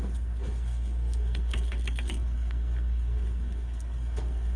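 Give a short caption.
Scattered light clicks and scratches from a hand rubbing over the solder side of a PS4 power-supply circuit board.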